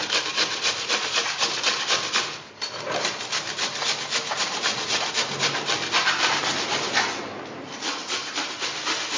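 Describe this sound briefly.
White radish (mooli) being grated by hand on a flat stainless-steel grater into a steel bowl: quick, steady back-and-forth rasping strokes.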